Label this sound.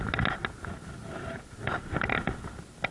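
fishing reel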